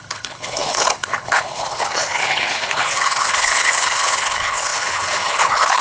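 Remote-control toy cars running: a steady whirr from their small electric motors and wheels, with a few sharp clicks near the start and a louder clatter about five and a half seconds in.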